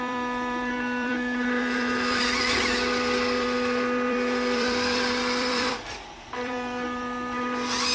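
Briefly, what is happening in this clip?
WPL B36 Ural 4320 1/16-scale RC truck: its steering servo buzzes and clicks in short bursts as the front wheels are turned back and forth.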